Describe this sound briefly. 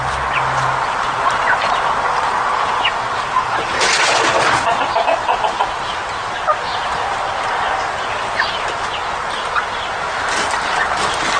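A flock of brown hens clucking while they feed on scattered grain.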